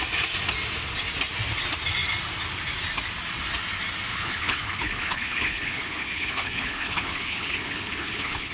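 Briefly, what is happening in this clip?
Passenger train coaches rolling past on steel rails, the wheels running with frequent clicks over the track.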